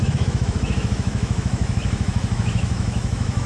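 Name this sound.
engine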